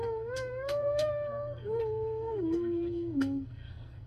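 A voice humming a short tune: a rising note held for about a second, then stepping down through three lower held notes and stopping about three and a half seconds in.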